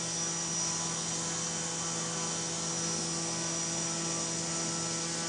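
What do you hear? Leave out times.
Drone-scale propeller on a brushless motor test stand running steadily at about 5,000 RPM: a faint, steady hum with a thin high whine above it.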